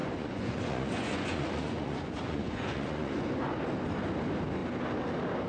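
Open freight wagons rolling past on steel wheels: a steady rumble of wheels on the rails with a few clicks over rail joints.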